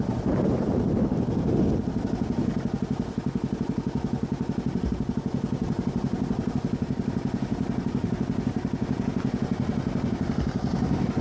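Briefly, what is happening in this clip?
Off-road vehicle engine running at low speed with a steady, rapid pulsing beat as the vehicle crawls over bare rock.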